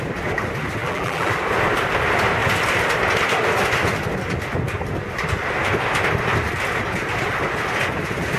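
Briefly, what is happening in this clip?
Hail falling in a storm: a dense, continuous clatter of hailstones striking, growing heavier and lighter in spells.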